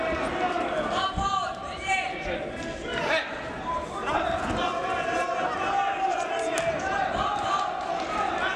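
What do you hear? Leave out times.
Several voices shouting from ringside and the stands throughout a full-contact kickboxing exchange, with short sharp thuds of gloved punches and kicks landing scattered through it.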